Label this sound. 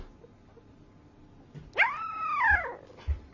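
puppy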